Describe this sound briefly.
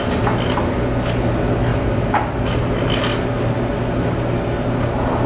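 Vortex-Genie vortex mixer running with a tube of frozen fruit flies pressed on it, a steady motor buzz with the tube's contents rattling; the shaking is what breaks the heads off the bodies. A few short clinks are scattered through it.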